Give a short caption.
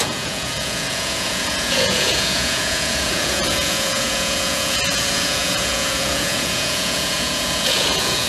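CNC multi-boring machine working a melamine-faced panel.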